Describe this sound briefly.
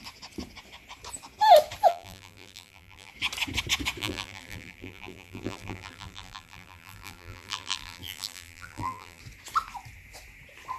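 F1B cockapoo puppies at play.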